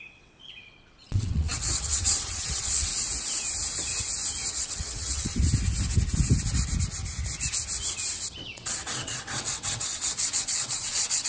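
Cured Bondo body filler on a car hood being sanded by hand with sandpaper on a pad: a fast, steady run of back-and-forth rasping strokes that starts about a second in, with a short break near three-quarters of the way through. A few short bird chirps come just before the sanding starts.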